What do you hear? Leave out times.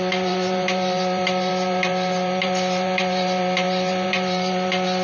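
Portable bucket milking machine running: a steady hum from the vacuum pump's motor.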